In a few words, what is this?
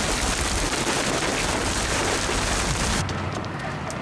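rain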